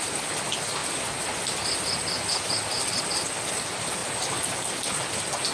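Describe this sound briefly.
Steady rain falling.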